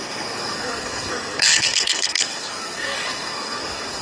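Snail kite calling: a dry rattle of about six rapid notes, under a second long, near the middle. A steady high insect hum runs underneath.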